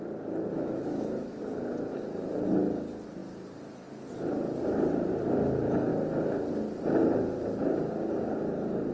Nemeiksciai, Lithuania, wind in a tube
small microphones in a horizontal hollow tube
4 February 2018